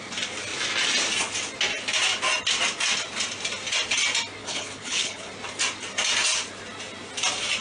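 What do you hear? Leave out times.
A cut sheet-metal repair piece being handled and clamped in a bench vise: irregular metallic clanks, rattles and scrapes of thin metal against the vise and bench.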